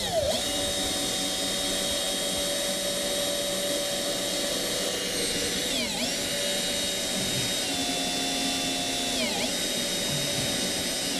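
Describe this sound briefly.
Cordless drill boring through a metal catalytic-converter shield into the car's underbody.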